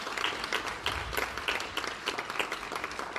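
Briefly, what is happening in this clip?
Audience applauding.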